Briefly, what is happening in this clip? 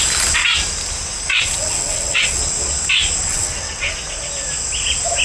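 Steady high-pitched insect chorus, with a bird calling over it.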